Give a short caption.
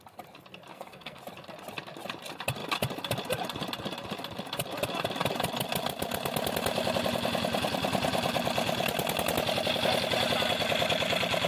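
Old Petter-type single-cylinder diesel engine on a tubewell cold-starting with a flame held at its air intake.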